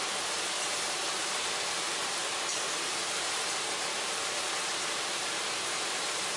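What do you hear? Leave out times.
Corded airhood portable range hood's fan running on its top setting 3: a loud, steady rush of air with faint whine tones, insanely loud. Butter sizzles in the stainless steel pan as it is spooned over a searing steak.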